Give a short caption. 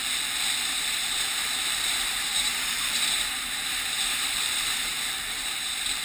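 Wind and road rush on a camera riding on a moving motorcycle. It dies away to a low hum as the bike slows to a stop.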